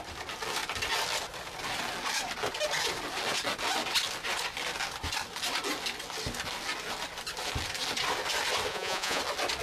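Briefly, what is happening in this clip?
Latex twisting balloons (260s) squeaking and rubbing against each other as they are bent and twisted, in a dense, irregular run of short squeaks and creaks.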